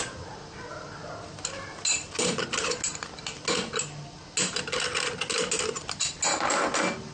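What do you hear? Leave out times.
Steel parts of a ZF 16S151 truck gearbox clinking and knocking as they are handled and set down during teardown.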